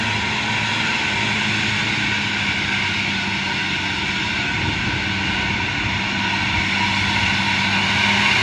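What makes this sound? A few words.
bus engine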